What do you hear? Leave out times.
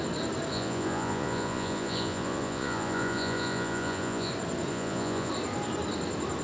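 Outdoor ambience dominated by a steady high-pitched insect trill. Short bird whistles and chirps come now and then.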